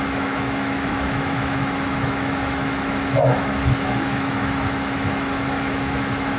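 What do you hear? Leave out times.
Steady mechanical hum with a constant low tone running under everything.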